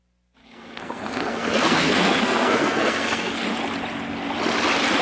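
Running water, a dense rushing that fades in about half a second in and swells twice.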